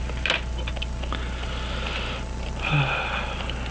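A single sharp click about half a second in, then a person breathing out heavily and sniffing twice.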